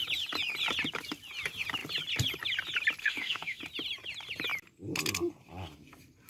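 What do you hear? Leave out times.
A flock of hens clucking and chattering around a feeder: a dense, unbroken stream of short high calls.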